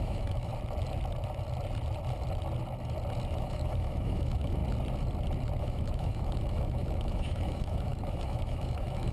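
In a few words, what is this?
bicycle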